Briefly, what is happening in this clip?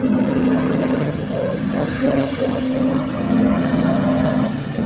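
Cars revving hard and holding high revs through wheelspin burnouts and donuts on wet tarmac, the engine pitch swinging up and down as the throttle is worked.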